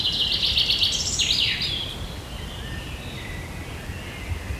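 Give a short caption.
Several songbirds singing and chirping.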